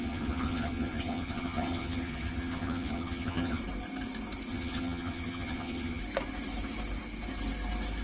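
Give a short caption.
Steady running, trickling water from an aquarium's water circulation, over a low steady hum, with a few faint clicks.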